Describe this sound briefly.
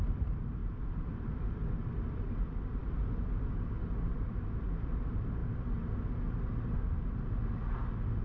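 Car driving along a road: a steady, low rumble of engine and tyre noise.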